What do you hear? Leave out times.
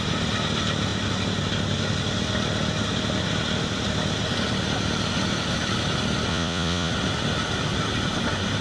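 Giant V452T HD compact wheel loader's diesel engine running under load, driving a hydraulic front-mounted Tokvam snow blower that is throwing snow: a steady mechanical din with a low engine hum underneath.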